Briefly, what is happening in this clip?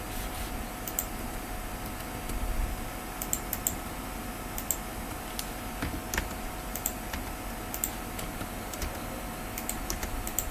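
Computer keyboard typing and mouse clicks: scattered, irregular light clicks over a steady faint hum.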